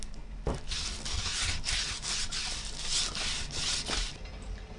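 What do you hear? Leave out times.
Cloth rags rubbing coffee stain onto wooden pegs and a pole in uneven swishing strokes.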